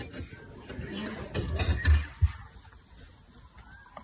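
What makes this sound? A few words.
bird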